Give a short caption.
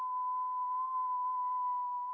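A person whistling one long, steady note through the lips.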